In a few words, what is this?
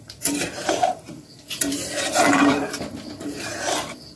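spatula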